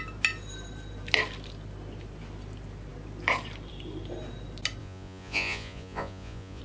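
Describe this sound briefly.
Spatula knocking and scraping in a frying pan and against a plate while macaroni is dished out.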